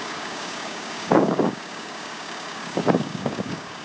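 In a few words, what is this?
truck engine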